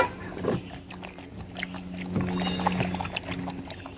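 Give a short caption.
Water splashing and sloshing in a plastic kiddie pool as a schnauzer wades about and settles into it, in irregular bursts.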